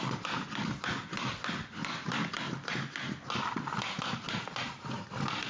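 Wheeled pet-hair roller with an internal collecting brush being rolled back and forth over a cotton T-shirt: a rubbing sound with irregular sharp clicks, several a second.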